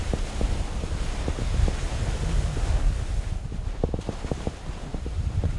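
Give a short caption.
Wind rushing over the microphone as skis carve fast turns down spring snow, the skis scraping over the surface.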